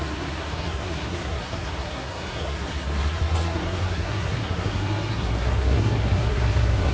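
Inside a hybrid double-decker bus on the move: a steady drivetrain rumble with a faint whine and tyre hiss from a wet road. The low rumble builds about four and a half seconds in as the bus pulls harder.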